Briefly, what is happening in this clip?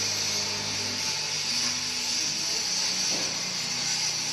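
Combination blind being raised and lowered with its pull chain: a steady whirring rattle from the chain running through the roller clutch.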